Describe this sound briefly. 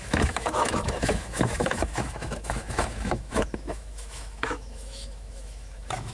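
Hard plastic engine-bay parts being worked loose by hand.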